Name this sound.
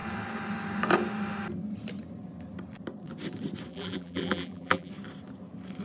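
induction cooktop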